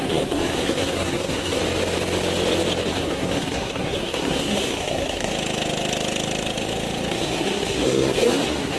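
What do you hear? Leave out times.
Go-kart engine heard from on board, its pitch rising and falling over and over as the kart accelerates out of corners and lifts off for the next.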